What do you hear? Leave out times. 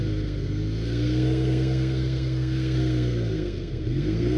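Snowmobile engine from the rider's seat.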